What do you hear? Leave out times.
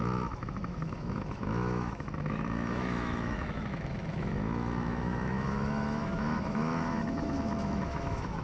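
Small 50cc kids' dirt bike engines revving up and down over and over.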